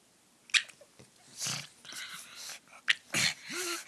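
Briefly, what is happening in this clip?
Two pugs play-fighting at close range.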